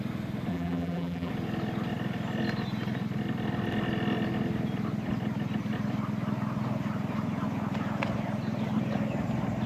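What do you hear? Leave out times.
Petrol-hydraulic 7¼-inch gauge miniature locomotive running steadily under way, its engine a constant low hum.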